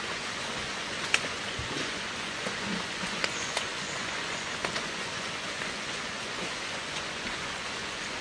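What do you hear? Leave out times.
Steady hiss of light rain.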